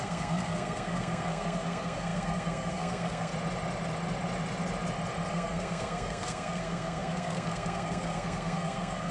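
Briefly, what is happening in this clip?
Diesel-electric locomotives running with a steady engine drone as they move along the sidings.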